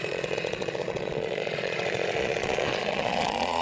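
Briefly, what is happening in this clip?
Stihl two-stroke petrol chainsaw cutting through ice.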